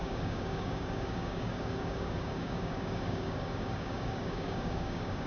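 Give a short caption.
Mazak Quick Turn 200 CNC lathe running: a steady machine hum with several constant tones over an even noise.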